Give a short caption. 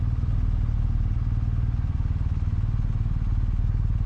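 BMW R 1250 GS boxer-twin engine running while riding along, heard from the bike itself together with a steady rush of wind and road noise.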